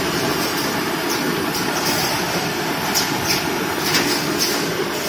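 Automatic box-making machine running: a steady mechanical rumble and hum, with short hissing clicks about once or twice a second as it cycles.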